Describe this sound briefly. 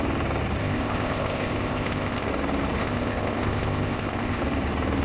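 Helicopter hovering overhead while lifting a load on a long line: a steady, fast rotor beat over the engine noise.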